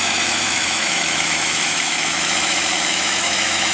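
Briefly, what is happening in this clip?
A John Deere four-wheel-drive farm tractor's diesel engine idles steadily.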